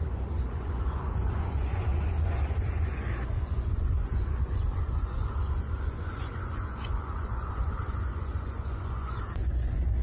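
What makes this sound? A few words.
crickets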